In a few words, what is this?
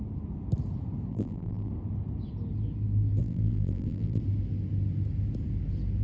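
football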